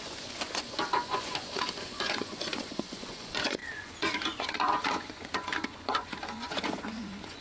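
Food-preparation sounds: irregular light clicks, taps and scraping, as of stirring and handling food in a kitchen.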